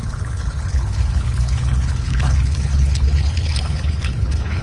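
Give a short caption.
A steady low rumble.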